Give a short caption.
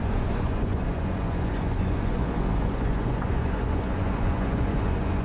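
Heavy diesel vehicle engine running steadily, a low hum over a broad rush of noise.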